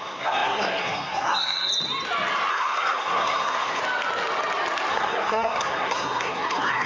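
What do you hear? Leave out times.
Basketball being played in a gym hall: a ball bouncing on the hardwood floor and steady shouting and chatter from players, coaches and spectators.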